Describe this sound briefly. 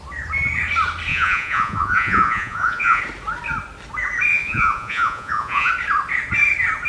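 Parakeet calling.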